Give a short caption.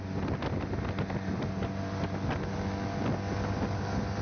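25 hp outboard motor on a light aluminum jon boat running steadily at cruising speed.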